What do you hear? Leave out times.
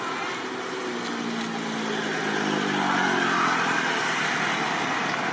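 A motor vehicle going by over a steady background of traffic noise.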